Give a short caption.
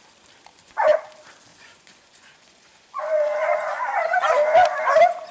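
Hare-hunting hounds baying.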